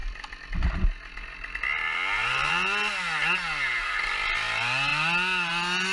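A chainsaw idling, with a few knocks and a thump at first, then revved up about two seconds in. Its engine pitch rises and wavers, drops back toward idle around four seconds and climbs again near the end.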